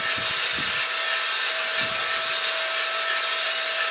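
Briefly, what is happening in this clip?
Cormorant CR600 gas drum coffee roaster running mid-roast: beans tumbling in the rotating drum make a steady rushing hiss over the hum of the drum motor and fan, which carries a steady mid-pitched tone. The roast is just short of first crack.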